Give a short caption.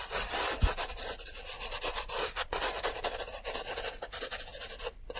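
Graphite pencil scratching and shading on paper, a steady scratchy hiss broken by a few brief pauses.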